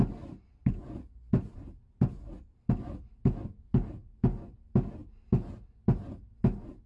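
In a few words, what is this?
chisel sharpening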